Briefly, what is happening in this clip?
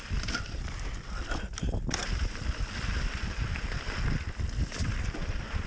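Mountain bike riding fast down a dirt singletrack: a low wind rumble on the microphone with tyre noise on dirt and rattles and knocks from the bike over roots and rocks.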